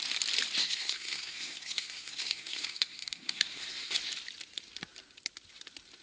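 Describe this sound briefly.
Rustling and crackling of fyke nets full of freshly caught fish being handled on the ice, with many small clicks.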